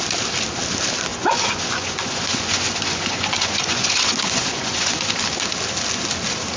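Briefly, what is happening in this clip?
Dry brambles and brush crackling and twigs snapping as hunting dogs push through the cover.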